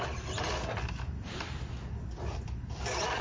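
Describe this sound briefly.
RC4WD Toyota Hilux scale RC crawler creeping over rocks and wooden beams: irregular squeaks and scrapes from its suspension and tyres, with a faint electric motor whine in stretches.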